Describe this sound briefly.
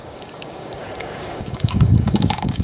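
Dog chewing a pine cone.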